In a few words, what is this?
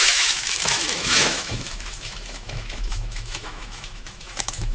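card pack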